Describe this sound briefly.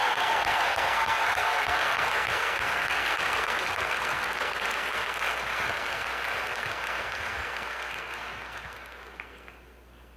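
Conference audience applauding.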